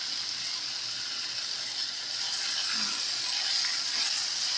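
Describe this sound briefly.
Diced chicken breast sizzling in olive oil in a stainless steel skillet, a steady high hiss as the pieces brown.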